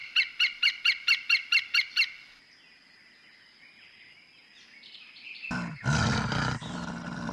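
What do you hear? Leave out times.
A string of wild animal calls.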